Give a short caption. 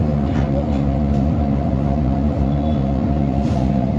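2010 Nova Bus LFS articulated city bus running with a steady engine drone and a few light clicks and rattles.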